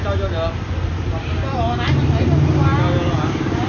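Small motorbike engine idling with a steady low hum, getting louder and fuller about two seconds in.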